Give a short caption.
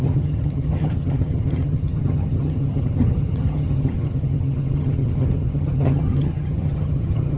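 Steady low rumble of a moving train heard from inside an executive-class passenger coach, the wheels running on the rails, with a few faint clicks.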